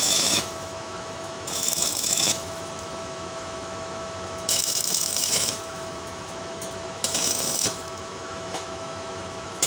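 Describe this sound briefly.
Stick (arc) welding of thin steel strip.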